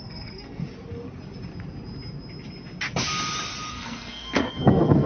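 MAZ city bus's engine idling at a stop, a low steady rumble. About three seconds in comes a click and a brief hiss of compressed air from the bus's pneumatics. Loud, irregular buffeting follows near the end.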